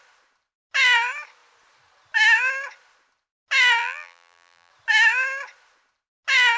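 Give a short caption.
Domestic cat meowing over and over.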